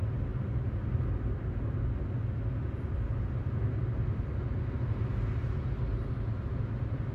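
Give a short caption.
Road noise of a moving car, heard from inside the cabin: a steady low rumble.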